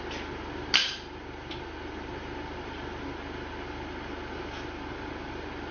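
A sharp metallic clank about half a second in, with a few lighter taps around it, from tools and parts being handled on a bare engine block during teardown. A steady background hum runs underneath.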